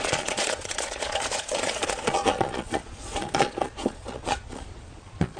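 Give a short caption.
A foil tea packet crinkles as loose black tea is shaken out of it.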